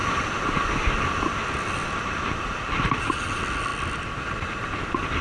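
Steady wash of sea surf breaking over rocks, with a spinning reel being wound in to retrieve a lure. A few sharp clicks stand out, two close together about three seconds in and one about five seconds in.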